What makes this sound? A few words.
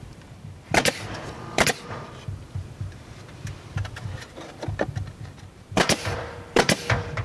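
staple gun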